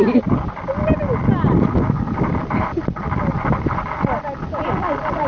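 Women's voices and laughter, loudest at the start, with a few sharp clicks later on.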